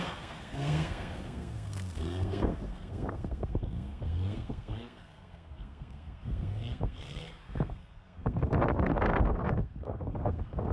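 Mazda RX-8's twin-rotor Wankel engine revving up and down again and again while the car slides sideways on snow. Near the end a loud rushing noise comes in for a couple of seconds.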